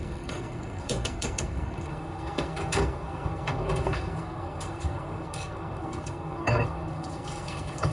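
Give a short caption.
Kitchen cooking sounds: chopsticks clinking and scraping against a small metal saucepan of soup, and the pan knocking against a ceramic bowl as the soup is poured out. Scattered sharp clinks sound over a steady low hum.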